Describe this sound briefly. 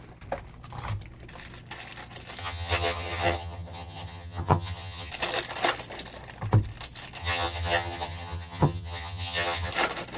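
Foil wrappers of Panini Optic football card packs crinkling and tearing as packs are ripped open one after another.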